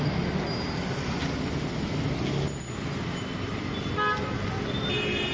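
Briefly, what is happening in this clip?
Sports car engines running and revving, their pitch rising and falling.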